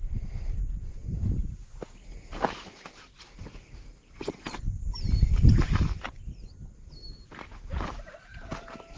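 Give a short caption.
Low rumble on the microphone that comes and goes.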